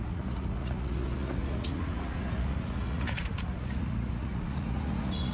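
Street ambience with a steady rumble of passing traffic, and a few sharp metallic clinks about two and nearly three and a half seconds in.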